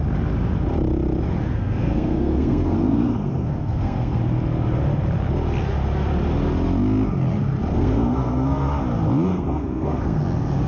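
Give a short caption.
Honda CRF450R single-cylinder four-stroke motocross engine heard onboard under hard riding, its pitch rising and falling over and over as the throttle is opened and closed through corners and jumps.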